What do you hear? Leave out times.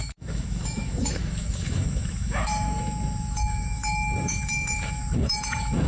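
Cattle grazing close by: grass tearing and chewing in sharp clicks and soft thumps. A bell clinks on and off in short ringing spells as the cows move their heads.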